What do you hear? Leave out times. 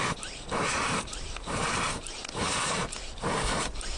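Hand ball pump worked in quick strokes, each stroke a short rush of air.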